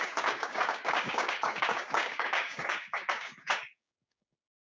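Audience applauding, thinning out and stopping about three and a half seconds in.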